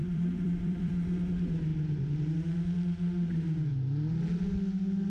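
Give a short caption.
GoPro Karma quadcopter's electric motors and propellers humming loudly and steadily.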